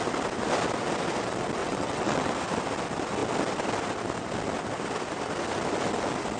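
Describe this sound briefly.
Wind buffeting the microphone of a motorcycle riding at road speed on a blustery day: a steady rush of wind and road noise with no clear engine note.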